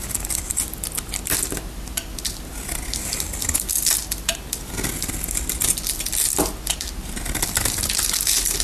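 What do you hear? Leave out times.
A blade carving into dry, hard soap: repeated crunchy, crackling scraping strokes as curls and flakes break away.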